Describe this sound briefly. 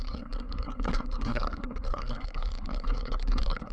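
Mountain bike riding over a dirt woodland trail, heard from a camera on the moving bike: a continuous low rumble of tyres and rattling, broken by frequent sharp knocks from bumps.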